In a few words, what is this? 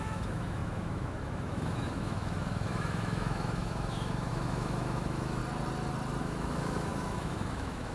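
motorcycle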